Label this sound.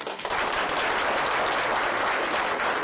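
applause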